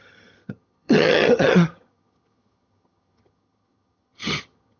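A man who is sick with COVID coughs hard about a second in, a cough of under a second in two parts. A short sniff follows near the end.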